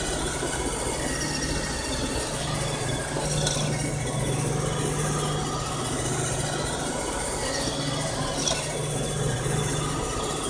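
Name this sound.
robot vacuum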